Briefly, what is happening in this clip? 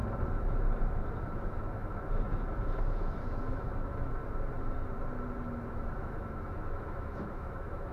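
Coach bus on the move, heard from the driver's cab: steady engine drone and road rumble, the engine note drifting slightly up and down.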